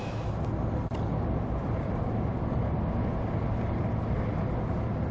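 Steady drone of a car's engine and tyres heard from inside the cabin while driving along at speed.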